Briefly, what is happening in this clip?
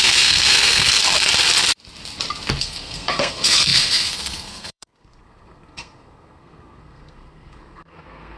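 Pambazo rolls soaked in guajillo chile sauce sizzling as they fry in oil in a frying pan.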